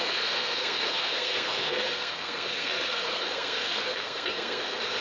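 Chicken pieces and ginger-garlic paste sizzling in hot oil in a pot, stirred with a wooden spoon, with a couple of faint knocks of the spoon against the pot.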